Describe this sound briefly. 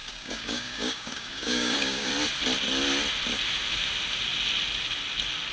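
Enduro dirt bike engine heard from the rider's helmet, revving up and easing off as it rides a rough trail, over a steady rush of wind on the microphone.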